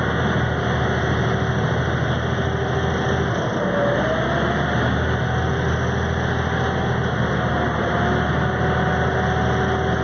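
Steady drone of a passenger ferry's engines under way, with an even rush of wind and water noise over it.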